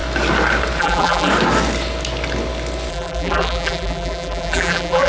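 Wooden spoon stirring a thick shrimp filling in a metal pot: soft, scattered scrapes and knocks.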